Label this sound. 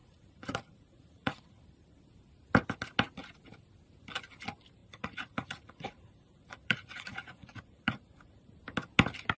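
slime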